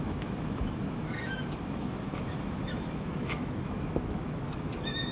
Via Antonio Pacinotti, Verona VR, Italia - flags flapping in the wind
flags in the wind
Veneto, Italia, 12 June, 15:49